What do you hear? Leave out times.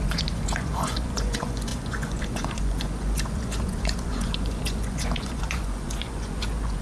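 A Shih Tzu eating wet food from a ceramic plate: faint, irregular chewing and mouth clicks.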